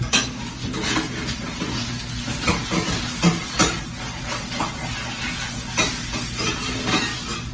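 Spatula clicking and scraping against a frying pan as an omelette is worked loose, in short scattered knocks over a faint steady hum.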